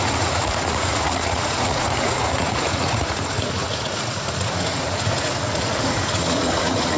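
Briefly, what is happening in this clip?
Model railway train running past: a small electric model locomotive hauling a rake of coaches, its motor whirring and its wheels rattling over the track.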